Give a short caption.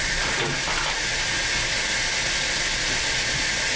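A steady hiss.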